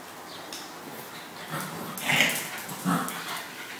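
Puppy and adult spaniel play-wrestling, with three short, high dog cries about two to three seconds in; the middle one is the loudest.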